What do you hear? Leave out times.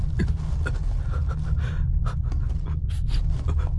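A man gasping and panting in ragged, irregular breaths, over a steady low rumble.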